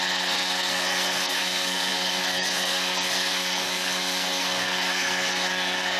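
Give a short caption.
Giraffe Tools Grandfalls electric pressure washer running steadily under load while spraying through an MJJC foam cannon. A steady motor-and-pump hum sits under the hiss of the foam spray.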